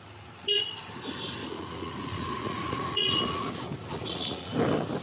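Two short, sharp vehicle-horn toots, about two and a half seconds apart, over steady street noise.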